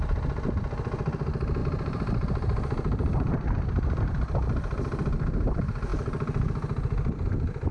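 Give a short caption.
Motorcycle engine running steadily while riding, with wind rumbling on the microphone.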